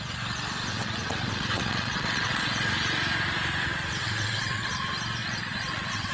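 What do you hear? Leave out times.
Outdoor ambience: wind rumbling on the microphone.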